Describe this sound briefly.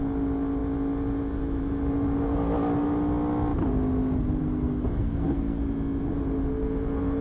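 Yamaha R1 sportbike's inline-four engine running at steady cruising revs over a constant rush of wind. The pitch holds nearly level.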